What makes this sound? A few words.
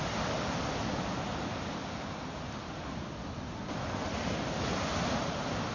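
ocean waves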